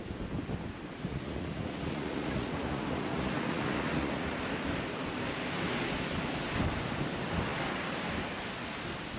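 Surf breaking on the shore, the wash swelling to a peak past the middle and easing off near the end, with gusty wind buffeting the microphone.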